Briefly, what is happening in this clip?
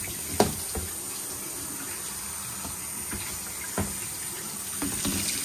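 Kitchen tap running steadily into a sink, with scattered sharp clinks and knocks.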